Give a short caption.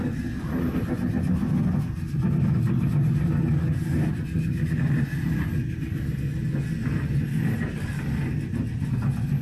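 Small wheeled micromouse robot's electric drive motors running as it drives through the maze: a steady low hum that dips briefly a few times.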